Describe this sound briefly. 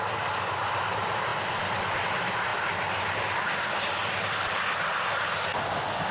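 Freight train rolling past close by with the clatter of its cars.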